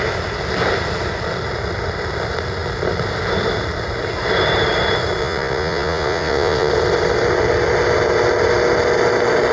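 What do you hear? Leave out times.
Radio static and hiss from a GE 7-4664A clock radio's speaker, tuned between stations during a band scan, with faint steady tones under the noise.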